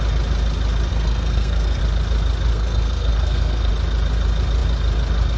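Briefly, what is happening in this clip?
Road vehicles idling at a closed level crossing: a steady low rumble with no train passing.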